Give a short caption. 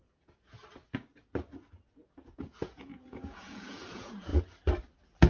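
Cardboard handling: rustling and scraping as a shoebox is pulled out of a cardboard shipping carton.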